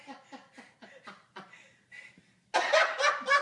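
Hearty laughter in quick repeated ha-ha pulses that die down over about two seconds, then break out loudly again about two and a half seconds in.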